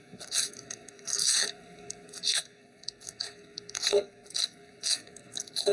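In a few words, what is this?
chicken, cat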